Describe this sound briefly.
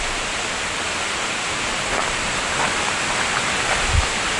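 Steady rushing noise of the waterfall's falling water.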